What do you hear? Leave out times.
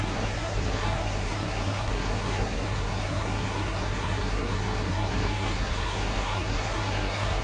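Intercity train hauled by a MÁV V63 electric locomotive running along the line: a steady low electrical hum over the running noise.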